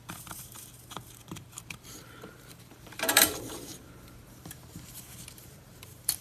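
Small handling noises at a soldering bench: light clicks and taps as the soldering iron is lifted off the chip's pins and tools are moved. There is a short louder clatter about three and a half seconds in, and two sharp clicks near the end.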